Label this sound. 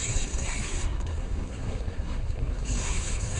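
servo motor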